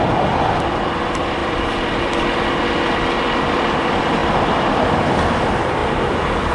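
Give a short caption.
Car carrier's diesel tractor running with its hydraulic deck system: a steady mechanical hum with a steady whine, and a few brief metallic noises from the ramps.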